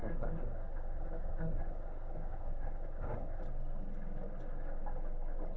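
A boat's engine running steadily with a low hum, under a constant rush of wind and sea noise.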